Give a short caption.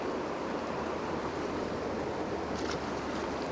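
River water rushing steadily over boulders and shallow riffles, a constant even rush with no break.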